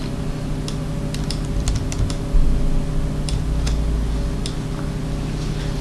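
Computer keyboard keys being pressed in scattered, irregular clicks as Blender shortcuts are entered, over a steady low electrical hum.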